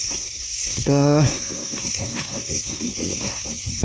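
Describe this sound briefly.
Night insect chorus of crickets chirring steadily at a high pitch.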